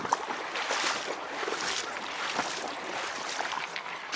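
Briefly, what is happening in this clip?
An angler's steps splashing through shallow river water and onto loose gravel, heard as an irregular run of clicks and splashes over a steady hiss of wind on the microphone.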